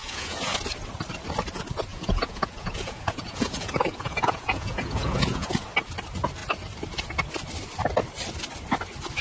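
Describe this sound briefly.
Red clay bricks knocked and clinked against each other as they are restacked by hand.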